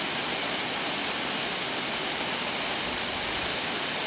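Waterfall plunging into a pool: a steady rush of falling water.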